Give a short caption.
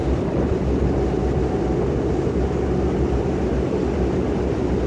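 Tour boat's engine running steadily under way, with the continuous rush of its wake water.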